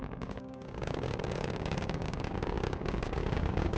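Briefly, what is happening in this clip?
Rocket engine roar of a descending rocket's landing burn.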